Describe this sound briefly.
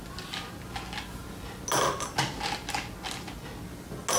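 Mike and Ike candies clattering as they are picked out of a plastic cup and dropped into a small glass jar, in three short bursts of clicks.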